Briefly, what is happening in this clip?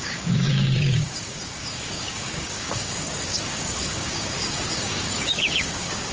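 Lioness in oestrus calling.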